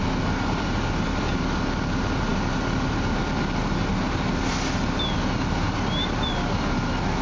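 Fire engine running steadily: a continuous heavy engine rumble with a faint steady whine above it.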